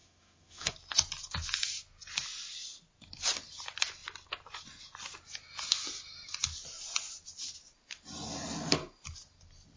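A sheet of paper being folded in half and creased flat by hand: repeated spells of rustling and sliding paper with scattered small taps and clicks as the fingers press down the fold.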